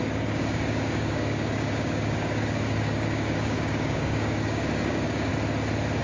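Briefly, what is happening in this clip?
Van's RV-7A light aircraft's piston engine and propeller running at a constant, steady drone with an even hiss over it, as in level flight.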